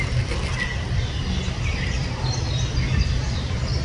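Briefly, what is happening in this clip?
Outdoor ambience: small birds chirping over a steady low rumble.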